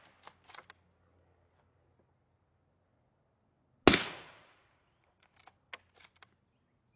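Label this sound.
suppressed rifle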